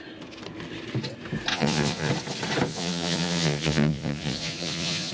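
Water splashing and running in a boat's live well as cleaned fish in a landing net are swished through it to rinse them. The splashing builds about two seconds in, over a steady low hum.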